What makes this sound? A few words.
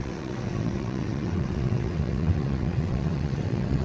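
street traffic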